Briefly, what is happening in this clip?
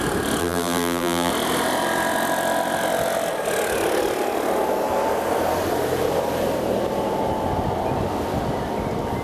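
A bicycle being ridden on an asphalt road, heard from a handlebar-mounted camera: a continuous rumble of tyre and wind noise with frequent small knocks from bumps.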